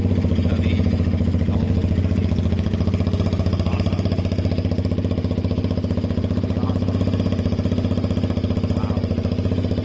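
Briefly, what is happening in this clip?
Honda Rebel motorcycle engine idling steadily through a Regent Cycles Shorty GPX slip-on exhaust.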